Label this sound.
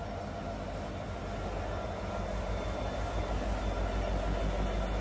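freight train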